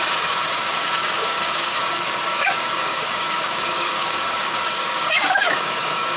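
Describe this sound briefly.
Hand sanding of a truck's painted body panel with sandpaper: a steady scratchy rubbing hiss that stops briefly now and then.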